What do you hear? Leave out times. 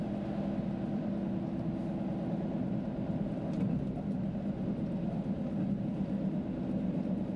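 KiHa 85 series diesel express train running at speed, heard from inside the carriage: a steady rumble of the diesel engines and wheels on the rails.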